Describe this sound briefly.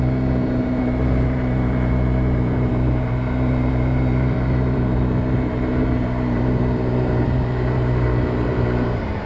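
Kymco Agility 50 scooter's 50cc engine running at a steady pitch under way, heard from the rider's seat.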